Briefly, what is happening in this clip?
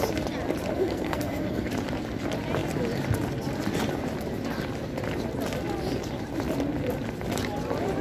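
Many schoolchildren walking and running across a paved courtyard: a steady patter of footsteps mixed with overlapping, indistinct children's chatter.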